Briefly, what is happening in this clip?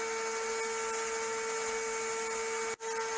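Canister vacuum cleaner motor running steadily in blower mode, a loud whine over rushing air.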